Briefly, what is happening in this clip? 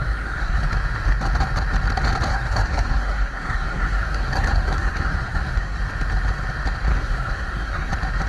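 Junak motorcycle riding at steady speed, its engine running under heavy wind rumble on the handlebar camera's microphone.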